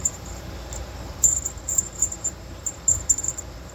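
A series of short, high-pitched chirps at irregular intervals, about a dozen in all, most of them between about one and a half and three and a half seconds in, then stopping.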